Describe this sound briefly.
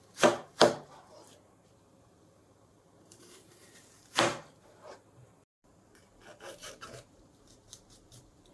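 Chef's knife cutting a new onion into wedges, the blade knocking sharply on a plastic cutting board.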